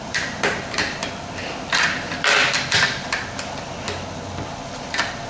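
Plastic LEGO bricks clicking and snapping as they are pressed together onto a model, a string of irregular sharp clicks with the loudest cluster about two seconds in.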